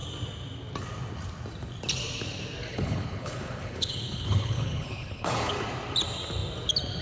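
Badminton rally on a wooden sports-hall court: a string of sharp racket strikes on the shuttlecock, roughly one a second and quicker in the second half, with short shoe squeaks and footfalls on the floor.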